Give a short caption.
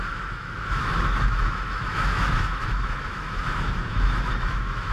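Motorcycle running at road speed, with a steady rush of wind over the microphone.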